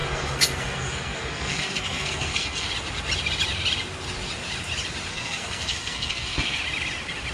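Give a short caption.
A motor vehicle's engine hums low and steady.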